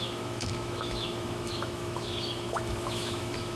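Backyard pond ambience: a brief splashing rush right at the start as fish take floating food at the surface, then small birds chirping faintly now and then over a steady low hum.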